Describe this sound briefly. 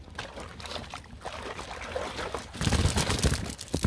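Water trickling and splashing as a cast net heavy with fish is hauled out of shallow pond water onto the bank, the wet mesh rustling.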